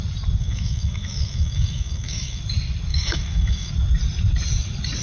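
Insects trilling steadily at one high pitch over a low rumble, with a single sharp click a little past the middle.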